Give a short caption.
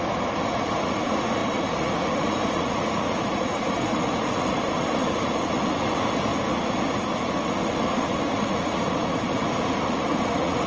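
Homemade electric jet engine running at high revs: a brushless electric motor spins a centrifugal compressor, giving a loud, steady rushing roar with a high whine over it. On this attempt the kerosene is not being fed, so the combustion chamber is not properly alight.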